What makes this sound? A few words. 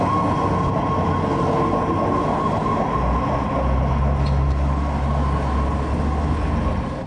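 fire truck siren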